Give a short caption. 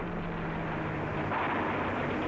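Droning engines of WWII fighter planes in a dogfight.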